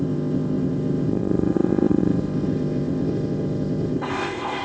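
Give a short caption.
Motorcycle engine running while riding in traffic, its revs rising and falling several times with throttle and gear changes.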